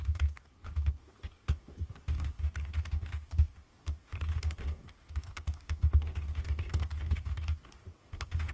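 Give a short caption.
Typing on a computer keyboard: irregular runs of keystrokes with short pauses between them, each key giving a click over a dull low thud.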